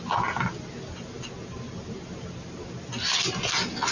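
Mostly quiet, then a picture book's paper page being turned and rustling, starting about three seconds in.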